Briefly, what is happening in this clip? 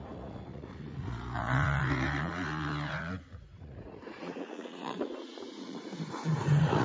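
Motocross dirt bike engine running hard, its pitch repeatedly climbing and dropping with throttle and gear changes.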